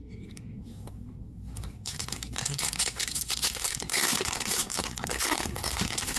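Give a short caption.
Foil wrapper of a Topps Chrome trading-card pack being torn open and crinkled by hand.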